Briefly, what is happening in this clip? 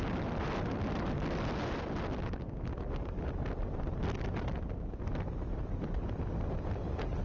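Steady wind rush buffeting the microphone of a Hero Honda CBZ 150cc motorcycle cruising at speed, with engine and road noise underneath.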